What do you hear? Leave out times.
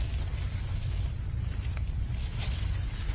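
A steady, high-pitched chorus of insects, such as crickets, buzzing in the field vegetation, with a few faint rustles of leaves brushing past.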